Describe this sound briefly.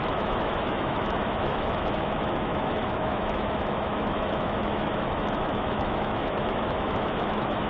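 Electric pusher motor and propeller of a Reptile S800 RC flying wing running at a steady pitch, with loud airflow rushing over the onboard camera's microphone in flight.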